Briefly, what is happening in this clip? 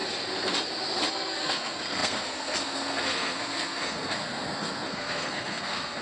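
Bombardier Flexity 2 tram passing close by, with the running noise of its steel wheels on the rails and repeated sharp clicks as they cross the track joints and points.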